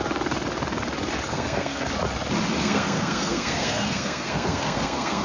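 Airbus AS350 B3 single-turbine helicopter at lift-off power, hovering and moving off close by: a loud, steady, fast rotor beat with a thin high turbine whine over it.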